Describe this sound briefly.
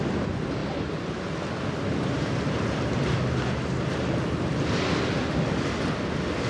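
Wind buffeting the microphone over choppy river water, a steady rushing hiss with a low engine hum underneath.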